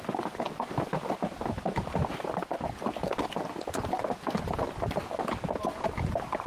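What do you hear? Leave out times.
Horses' hooves clip-clopping at a walk on a dirt and rock trail: a dense, irregular run of hoof strikes from several horses.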